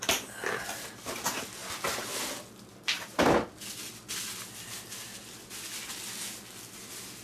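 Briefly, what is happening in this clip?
Hands opening a flat cardboard box: cardboard flaps scraping and rustling.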